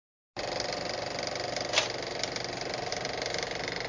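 Film projector running: a steady, rapid mechanical clatter that starts suddenly about half a second in, with one sharper click about two seconds in.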